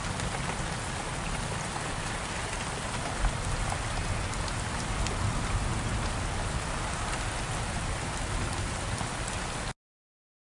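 Heavy rain falling steadily, with one light knock about three and a half seconds in; the sound cuts off suddenly near the end.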